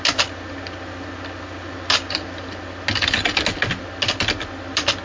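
Computer keyboard typing: short runs of keystrokes separated by pauses, as shell commands are typed. A faint steady low hum lies underneath.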